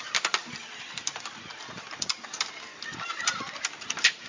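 Scissors snipping through thin mylar drum-head film as the excess is trimmed from around the hoop: a run of sharp, irregular snips and crackles of the plastic sheet.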